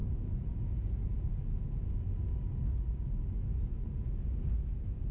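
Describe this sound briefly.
Cabin noise of an Airbus A321 taxiing after landing, heard from a window seat beside the wing: a steady low rumble of the engines at idle and the wheels rolling.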